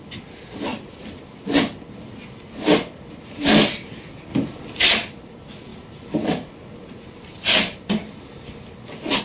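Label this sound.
trowel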